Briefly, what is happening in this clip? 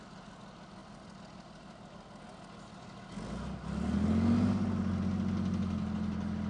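Leopard 2 tank's MTU V12 diesel idling steadily.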